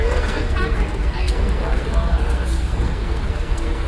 Binaural recording of the square. First of several recordings to describe the square acoustically. The 19th of May 2017 was a rainy day, the cars are quite loud.
Koblenz, Germany, May 2017